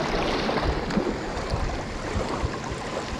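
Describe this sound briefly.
Small waves lapping and washing against a rocky lakeshore, with wind buffeting the microphone in uneven gusts.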